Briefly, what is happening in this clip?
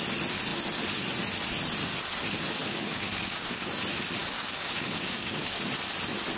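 Steady rush of a small waterfall and its stream cascading over rocks.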